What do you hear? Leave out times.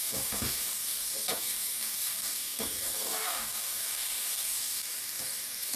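Sliced squash and zucchini sizzling steadily in a cast-iron skillet as their water cooks out. A metal spatula stirs them, scraping and clicking against the pan several times.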